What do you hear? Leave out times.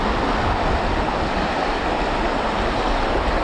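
Fast-flowing river water rushing steadily around the canoe as it runs through the canyon.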